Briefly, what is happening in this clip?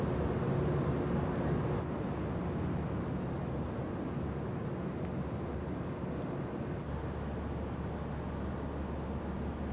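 Steady low hum and drone of a large car ferry's engines and machinery during berthing.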